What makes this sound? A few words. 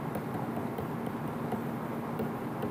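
stylus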